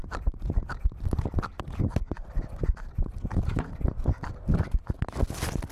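Irregular thumps, knocks and rubbing from a GoPro strapped to a cat, jolted by each of its steps as it moves over pavement and ground, with a brief rushing noise a little past the middle.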